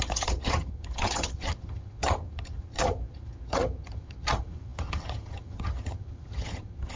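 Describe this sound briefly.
Thick clear slime mixed with eyeshadow being stretched, dropped and pressed by hand, giving sharp crackling pops and clicks as it is worked.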